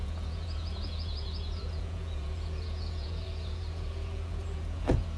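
Birds chirping in short quick runs over a low steady rumble, with a single thump about four and a half seconds in as a car door shuts.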